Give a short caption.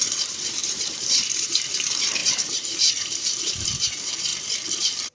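Tap water pouring onto papaya leaves in a plastic colander.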